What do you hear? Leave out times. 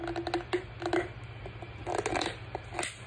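A pickle being chewed close to the microphone: a series of short, crisp crunches.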